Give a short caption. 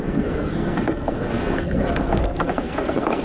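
Wind buffeting the microphone and water washing around a fishing kayak at sea, with scattered sharp knocks and clicks from gear being handled on board.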